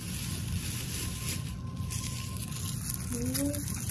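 Rustling and crinkling of paper and foil food packaging over a steady low room rumble, with a short faint voice about three and a half seconds in.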